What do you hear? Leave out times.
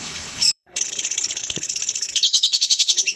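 Lovebirds chattering in long, fast, high-pitched rattling trills.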